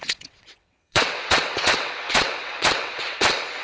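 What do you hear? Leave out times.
Rapid 9mm pistol fire from a Glock 19, shot mostly in quick pairs.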